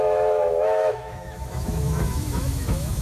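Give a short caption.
Steam whistle of NSW 30 class tank locomotive 3016.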